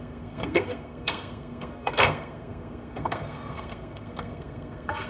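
Scattered kitchen clatter: about six short, irregular knocks and clinks of utensils and dishes being handled, over a faint steady hum.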